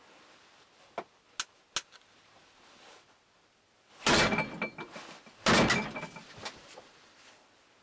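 Kitchen scissor blades stabbed hard into a plywood board twice, about a second and a half apart. Each stab is a loud, sudden hit with a brief ringing tone, and a few light clicks come before them.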